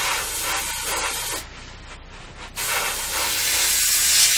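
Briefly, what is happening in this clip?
Suction-fed airbrush spraying spirit stain.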